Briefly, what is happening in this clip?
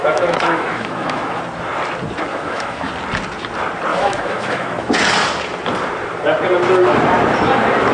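Player moving through an indoor airsoft arena: footsteps and gear rustle, muffled voices, and a few sharp cracks of airsoft gun fire.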